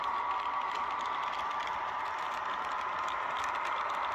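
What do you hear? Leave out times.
Model train running along the layout's track: a steady whir with dense, rapid clicking and rattling of the coaches' wheels over the rails and joints.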